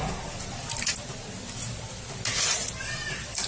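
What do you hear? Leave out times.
A ladle scooping thick potato curry gravy out of a kadai, with wet squelching and scattered light taps and scrapes of the ladle against the pan.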